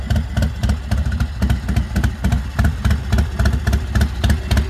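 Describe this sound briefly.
Carbureted 111 cubic inch (1,820 cc) S&S V-twin of an American Ironhorse Lone Star Chopper idling through its 2-into-1 exhaust.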